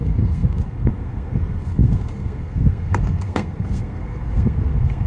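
Handling noise from a hard plastic tool case: a low rumble with light knocks, and two sharp plastic clicks about three seconds in as the case is worked open.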